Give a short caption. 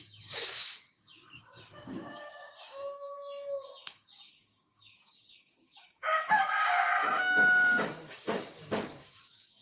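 Blue-crowned hanging parrot giving thin, high-pitched chirps on and off, while roosters crow in the background.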